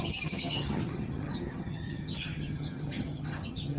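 Birds chirping: a loud quick run of high chirps in the first second, then scattered fainter chirps.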